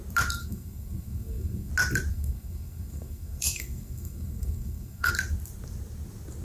Sound effects > Natural elements and explosions
WATRDrip Bathtub Dripping Nicholas Judy TDC
A bathtub dripping.